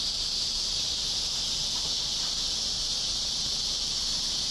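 Steady summer insect chorus: a continuous high-pitched buzz that holds at an even level without pauses.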